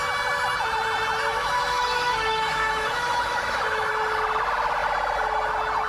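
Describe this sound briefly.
Several emergency-vehicle sirens from fire engines and the police escort sounding together, loud and overlapping.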